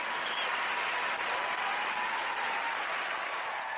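Audience applause, a dense even clapping that fades out gradually toward the end.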